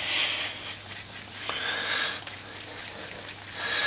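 Hands rolling a ball of raw potato dumpling dough between the palms: soft, moist rubbing in a few short spells, over a faint steady low hum.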